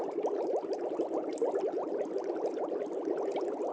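Aquarium sponge filter bubbling steadily: a fast, continuous stream of small air bubbles, each a short rising blip.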